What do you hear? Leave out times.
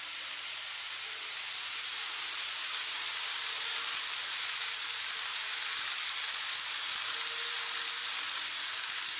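KATO N-scale model trains running on the track, a steady high-pitched hiss of wheels and motor.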